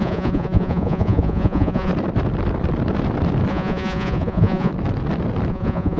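Loud, steady wind noise buffeting the microphone, a dense low rumble with irregular gusty flutters.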